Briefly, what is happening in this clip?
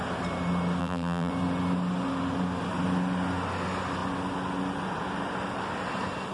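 Street traffic.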